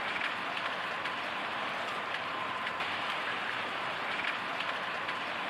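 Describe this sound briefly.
Steady outdoor background hiss with faint scattered ticks and no distinct event standing out.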